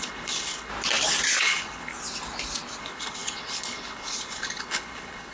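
Pages of a photobook being turned by hand: faint paper rustles and flicks, the loudest a pair of page flicks a little over half a second in.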